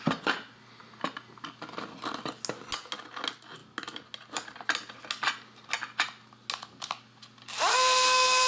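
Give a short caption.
Light clicks and taps as small plastic parts and screws are handled.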